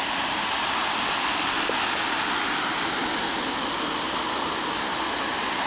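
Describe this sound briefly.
Water pouring over a mill dam and splashing onto the rocks below: a steady rush.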